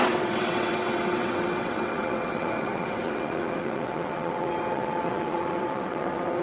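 JR Kyushu 415 series electric multiple unit rolling slowly into the platform: a steady multi-tone hum, with a short hiss just after the start.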